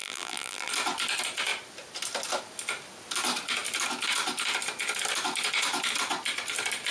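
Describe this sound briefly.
Typing on a custom 60% mechanical keyboard with clicky Gateron Green switches and round typewriter-style keycaps. It is a fast, dense stream of sharp clicks, broken by a few short pauses.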